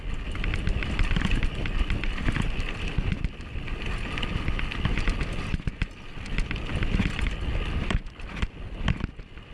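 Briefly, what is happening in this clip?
Road bike ridden over a rough dirt and gravel lane, heard from a camera mounted on the bike: a steady rumble of tyres and frame with many rattling knocks over bumps.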